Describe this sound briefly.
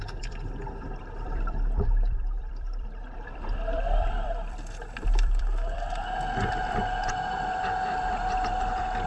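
Electric motor of a diver propulsion vehicle (underwater scooter) whining underwater over a low rumble.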